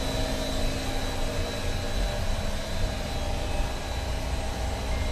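Steady machinery drone in a motor yacht's engine room: an even hum with several held tones.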